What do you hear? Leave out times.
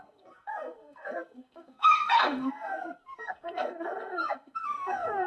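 Dalmatian puppies about three weeks old squeaking, yelping and giving small barks as they play-fight with one another.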